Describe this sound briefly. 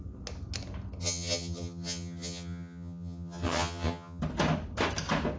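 Scattered light clicks and metallic taps of hand work: bolts being handled and fitted by hand into the split aluminium rim of an electric scooter's hub-motor wheel.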